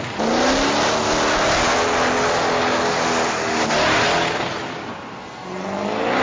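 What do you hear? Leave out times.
Supercharged engine of a red Mustang-bodied pickup doing a burnout: it is revved hard again and again, each time climbing steeply in pitch and holding near the top before dropping back. Over it runs the screech of the spinning rear tyres.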